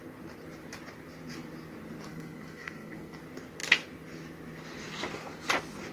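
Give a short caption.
A stack of paper sheets being handled and leafed through: faint rustling with a few short crisp taps.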